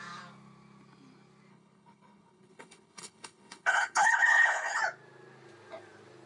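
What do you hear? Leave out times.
Rooster calling: a long run of short clucking calls.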